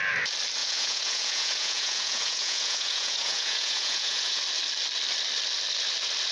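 Hot oil sizzling steadily in a frying pan with food shallow-frying in it, a continuous even hiss that starts abruptly under half a second in.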